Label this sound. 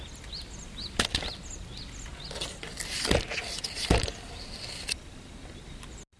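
knock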